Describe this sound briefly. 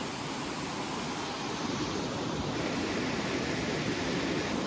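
A waterfall cascades down a rock face into a shallow stream, making a steady rush of water.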